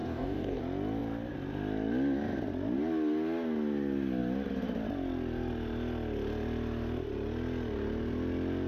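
KTM 300 two-stroke dirt bike engine ridden on singletrack trail, the revs rising and falling with the throttle, with a sharper rev-up about two and a half to three and a half seconds in.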